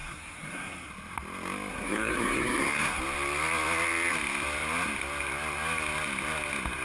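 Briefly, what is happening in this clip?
Honda CRF150R's single-cylinder four-stroke engine revving up and down, rising and falling in pitch again and again as the dirt bike is ridden round a motocross track, heard from the rider's helmet.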